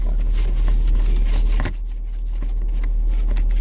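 Handheld camera being moved and repositioned, with fabric rustle and small clicks over a steady low hum, and one sharp click a little under two seconds in.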